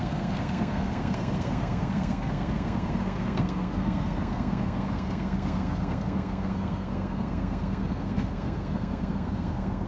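KAMAZ heavy truck's diesel engine running steadily while it tows a fuel tanker on a cable over packed snow, with a constant low hum.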